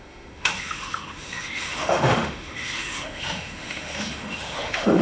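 A metal spoon stirring rice in bubbling water in a stainless steel pot, knocking and scraping against the pot, starting suddenly about half a second in after a faint hiss, with two louder knocks.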